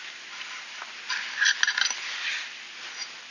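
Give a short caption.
Metal hooks clinking against the rim of a clay jar roaster and a steel plate as racks of pork back ribs are lifted out on their hooks. About a dozen short, sharp clinks.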